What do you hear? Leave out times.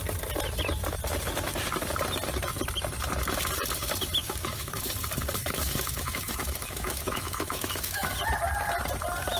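Farmyard fowl calling.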